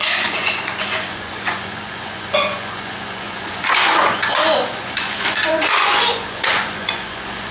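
Hard plastic toy activity table knocking and rattling against a tiled floor as a toddler turns it over and handles it, the loudest clatter about three and a half and five and a half seconds in. A few short toddler vocal sounds come in between.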